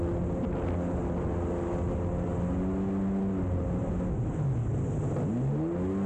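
Jet ski engine running at speed. About four and a half seconds in, the revs drop off sharply, then climb back up within about a second.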